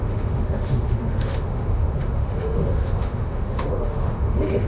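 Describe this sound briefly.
Electric commuter train heard from inside the carriage.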